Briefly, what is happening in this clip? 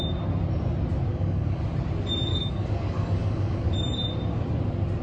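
Otis Gen2 traction elevator car riding up, with a steady low hum of travel.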